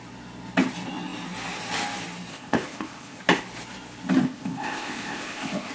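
Jack LaLanne Power Juicer's motor running steadily with a hum and hiss, broken by about six sharp knocks and clatters as apples and beet are fed down the chute and shredded.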